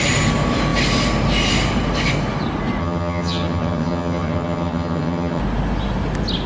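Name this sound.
train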